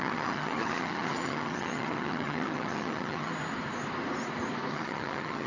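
Steady hum of distant road traffic, with small birds chirping in many short, high calls.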